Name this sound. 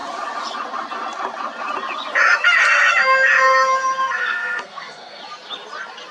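rooster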